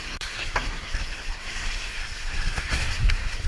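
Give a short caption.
Water sloshing and gurgling around a sea kayak paddled through a sea cave, with paddle splashes, a few sharp clicks and a steady low rumble underneath.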